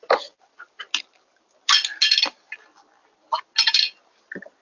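Short metallic clinks and knocks of terminal parts being handled as the lower boom arm section is lifted out of its hard transit case: scattered clicks, with a quick cluster about one and a half seconds in and another about three and a half seconds in.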